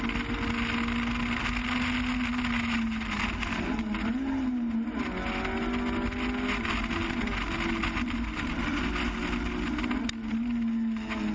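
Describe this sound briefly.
Car engine heard from inside the cabin while driving at speed, its pitch rising and falling with throttle and speed.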